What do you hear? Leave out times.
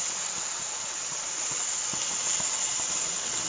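Chicken drumsticks sizzling on a hot gas grill, a steady high hiss as sauce is brushed onto them, with a few faint ticks of the brush.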